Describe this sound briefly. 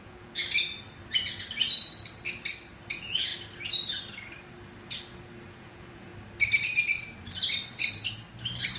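Peach-faced lovebirds chirping.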